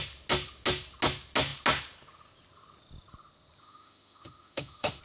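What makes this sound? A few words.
wood striking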